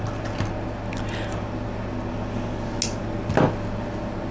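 Hands working jewelry wire and pliers: faint handling rustle, then two sharp clicks about three seconds in, the second one louder. A low steady hum runs underneath.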